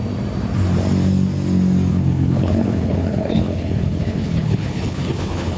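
Motorbike engine running past on the road, growing louder about half a second in and then easing off a little.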